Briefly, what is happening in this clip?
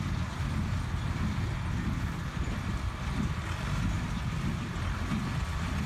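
Tractor engine running steadily in the hay field, heard as a continuous low rumble.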